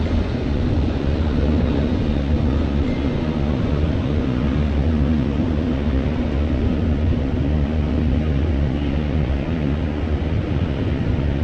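Steady low rumble of a Boeing 767-300 airliner and its tug during pushback, with a steady hum that fades out about nine and a half seconds in.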